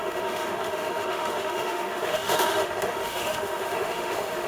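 Bench drill press motor running steadily with a constant hum while a pilot hole is drilled in a length of white pool pipe, with a brief louder moment about two seconds in.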